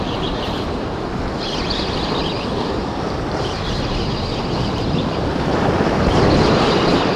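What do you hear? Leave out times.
Ocean surf washing against the rocks, with wind buffeting the microphone.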